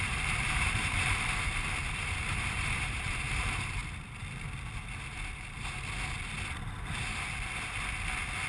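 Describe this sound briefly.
Steady wind rush and running noise of a BMW R1200RT's flat-twin engine and tyres at road speed, heard from the rider's seat.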